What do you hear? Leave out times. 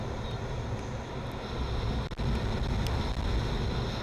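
Wind rushing over an on-board camera microphone on a Yamaha NMAX 155 scooter cruising at about 90 to 97 km/h, with the scooter's engine running steadily underneath.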